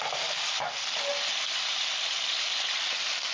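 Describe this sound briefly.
Salmon fillets with sliced ginger and garlic sizzling steadily in hot oil in a nonstick frying pan. A few short clacks of two wooden spatulas against the pan come as the pieces are turned over.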